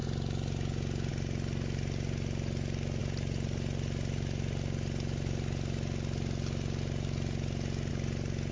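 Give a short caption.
A small gasoline engine driving a water pump runs steadily at a constant speed, with water rushing and splashing through the highbanker sluice that the pump feeds.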